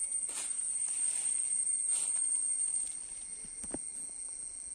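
Insects droning in a steady, high-pitched buzz with a fast pulse, louder for the first three seconds and then fading a little, with a few brief rustles and a single short knock about four seconds in.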